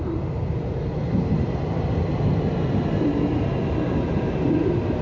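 An EMU800-series electric commuter train running along the platform of an underground station, a steady rumble of wheels on track with a faint whine that slowly rises in pitch.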